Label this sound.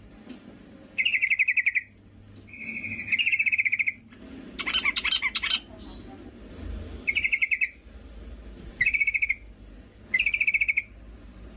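bulbul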